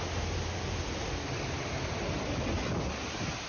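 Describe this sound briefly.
Hurricane wind and driving rain in a continuous loud rush, with wind buffeting the microphone.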